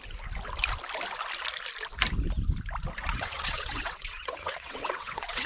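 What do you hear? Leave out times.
Canoe paddle strokes: a single-blade paddle dipping and pulling through calm lake water, with dripping and swirling water around the blade and hull.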